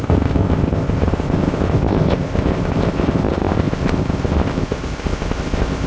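Wind buffeting the microphone: a loud, gusty low rumble that rises and falls.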